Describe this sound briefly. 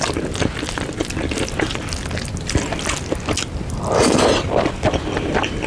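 Close-miked eating sounds: chewing, smacking and crunching as rice and pork curry are eaten by hand, in many short sharp bursts.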